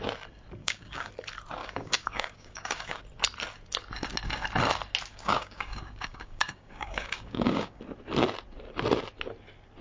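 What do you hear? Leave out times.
Close-miked crunchy chewing of fried seeds and chili crisp.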